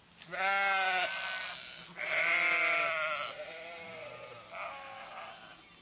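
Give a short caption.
Sheep bleating.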